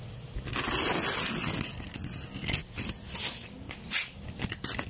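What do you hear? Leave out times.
Broom sweeping a concrete floor.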